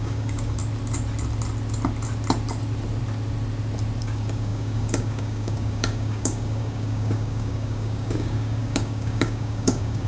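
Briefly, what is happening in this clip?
Small scattered clicks and taps of a screwdriver and fingers on the metal of a Kodak Retina IIIS shutter and mount as the screws holding them together are worked loose, over a steady low hum.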